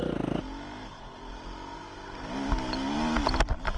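Enduro motorcycle engine running hard, then a rev that rises and falls in pitch. Sharp knocks and clattering follow near the end.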